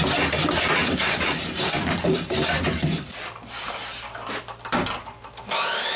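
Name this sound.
saw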